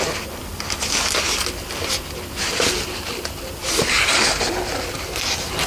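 Clear plastic bag crinkling and rustling in several short bursts as the boxed label printer wrapped in it is handled and turned over, with a few small clicks of handling.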